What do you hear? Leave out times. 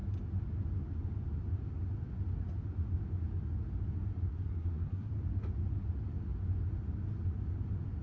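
Steady low rumble of a Boeing 787-9's cabin noise: engines and airflow heard from inside the cabin, even in level throughout.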